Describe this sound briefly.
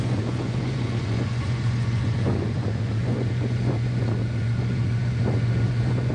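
Bugatti Veyron W16 quad-turbo engine idling steadily at the exhaust.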